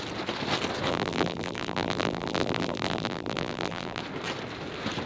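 Nylon tent walls flapping and rattling nonstop in a violent windstorm, heard from inside the tent as a dense crackling clatter.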